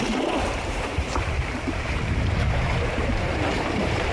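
Steady rushing wash of water, like waves or a current, with a light click about a second in.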